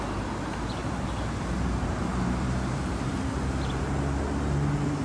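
A car engine running, a low rumble with a steady hum that swells about two seconds in and eases off near the end.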